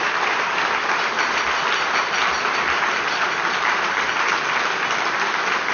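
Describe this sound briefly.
Audience applauding.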